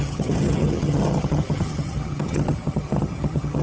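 Irregular crackling and popping of a log fire, coming from the fireplace video playing on a TV, heard faintly over a light hiss. The pops come thicker from about a second in.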